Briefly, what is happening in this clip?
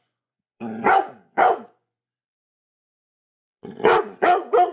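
A dog barking.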